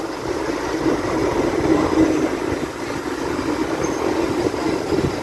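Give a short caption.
Thameslink Class 700 electric multiple unit running past, a steady running noise of wheels on rails.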